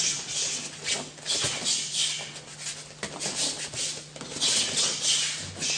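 Several people shadowboxing together: an irregular run of short scuffing, hissing sounds, several a second, from feet sliding and pivoting on the floor mats and punches being thrown. A steady low hum lies underneath.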